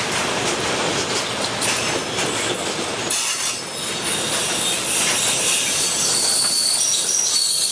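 Freight train of covered hopper wagons passing close by at speed: a steady, loud rumble and clatter of steel wheels on the rails. In the second half a faint high wheel squeal joins in.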